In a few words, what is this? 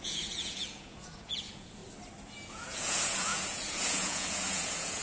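birds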